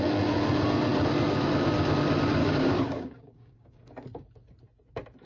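Electric sewing machine stitching a seam through cushion-cover fabric, running steadily for about three seconds and then stopping. A few faint handling sounds follow.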